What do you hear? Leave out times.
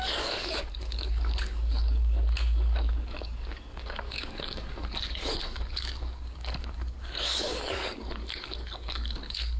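A person biting and chewing braised pork ribs, gnawing the meat off the bone: a steady run of short bites and chewing clicks.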